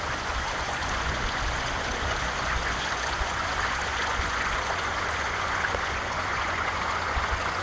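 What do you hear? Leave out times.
Shallow river water running steadily over a stony bed.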